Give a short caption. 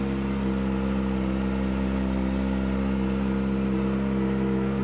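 2012 Kawasaki ZX-6R's inline-four engine, fitted with a Two Brothers aftermarket exhaust, idling steadily.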